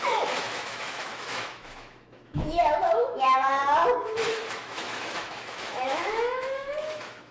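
A woman and children laughing and talking excitedly, with loud high-pitched voices about two seconds in and again near the end.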